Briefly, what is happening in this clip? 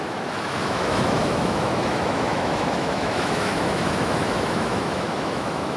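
Small waves washing onto a sandy beach, a steady surf noise that swells a few times, with wind buffeting the microphone.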